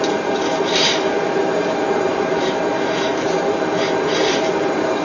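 Steady electrical hum made of several tones from mains-powered test-bench equipment, with a faint rustle about a second in and a few light clicks.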